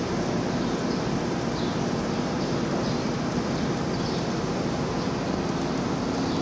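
Steady crackling hiss of electric arc welding, with a low hum underneath.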